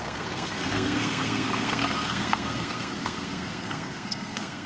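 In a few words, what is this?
vehicle engine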